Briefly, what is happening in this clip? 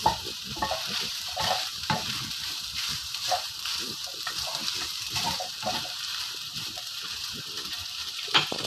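Wooden spatula stirring and scraping fried rice around a nonstick frying pan, over the sizzle of the rice frying.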